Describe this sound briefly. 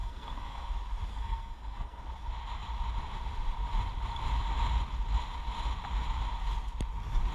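Windsurf board planing fast over choppy sea in strong wind: heavy wind buffeting on the camera microphone over the rush of water and spray, with a steady hum and occasional sharp knocks as the board slaps the chop.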